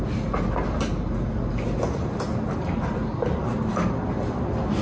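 A handful of faint, scattered clicks and light taps over a low steady hum, from the iPad's unboxed charger, cable and packaging being handled.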